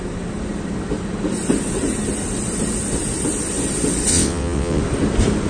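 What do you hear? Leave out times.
Deutsche Bahn ICE train pulling into the platform, growing steadily louder as it nears.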